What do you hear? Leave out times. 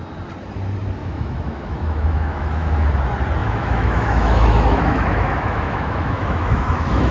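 Road traffic.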